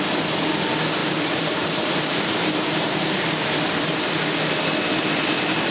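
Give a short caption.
Spiral screw ginger washer running steadily: an even motor and drive hum under the hiss of water sprays pouring onto ginger in the trough.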